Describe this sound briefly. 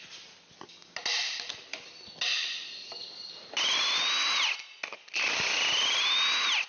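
Power tool driving a socket on a long extension to spin out the rocker-arm bolts on a Holden 304 V8's cylinder head, a step in stripping the engine down.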